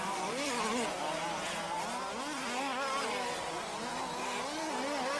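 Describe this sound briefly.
Several large-scale RC off-road cars' small two-stroke engines revving up and down together as they race, their pitches rising and falling and overlapping throughout.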